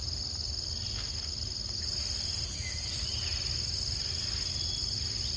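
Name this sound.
insects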